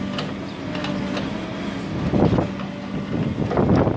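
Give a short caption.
JCB 3CX backhoe loader's diesel engine running under load while the backhoe arm and bucket work the dirt.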